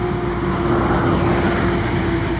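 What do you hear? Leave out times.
Claas Jaguar 970 forage harvester and a tractor running as they cut and cart maize.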